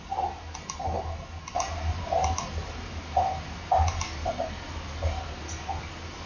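Light, irregular clicks and soft taps, a few a second, with no steady rhythm.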